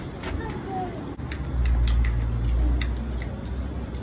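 Children's faint voices with a few sharp clicks, and a low rumble on the microphone for about a second and a half in the middle.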